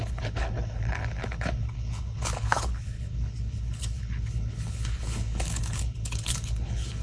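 Scissors cutting through a sticker and its paper backing, with irregular short snips and paper rustling over a steady low hum.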